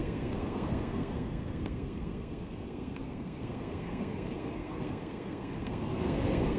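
Sea surf breaking and washing up a sandy beach, with wind rumbling on the microphone. A wave swells to its loudest shortly before the end.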